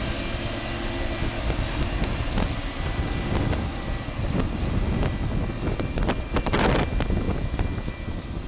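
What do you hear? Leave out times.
Claas Lexion 450 combine harvester running, its engine drone and the steady whine of its threshing works growing louder as it comes in close, with sharp knocks and rattles in the later part.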